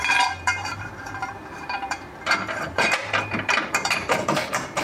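Welded steel rack arm clinking and knocking against its mounting point under the car as it is offered up and fitted, with a quick run of metallic clicks from about halfway through.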